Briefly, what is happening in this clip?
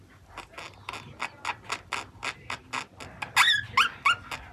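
Budgerigars chattering: a rapid run of clicks mixed with short whistled chirps and squeaks.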